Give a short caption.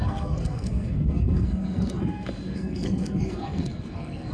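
Voices talking in the background over a constant low rumble.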